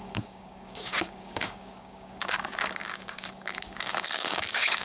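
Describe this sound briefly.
A few light taps and clicks.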